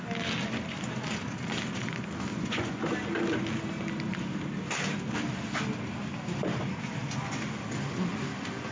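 Busy store ambience with people's voices in the background and the rustle and knock of plastic-packed goods being handled, with one sharp click about six seconds in.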